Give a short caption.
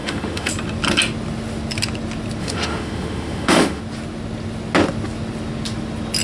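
Steel hand tools (a ratchet, socket and barrel nut wrench) being handled and set down on a hard bench.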